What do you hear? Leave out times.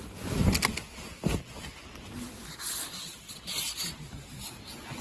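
Bedding being handled: a duvet and blankets rustling as they are moved by hand.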